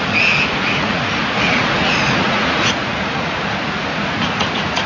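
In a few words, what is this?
bird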